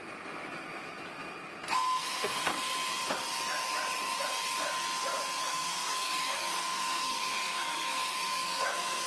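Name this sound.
shearing handpiece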